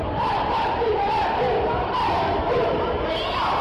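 A large squad of cheerleaders shouting a chant together in short, loud, repeated phrases, over a crowd of spectators.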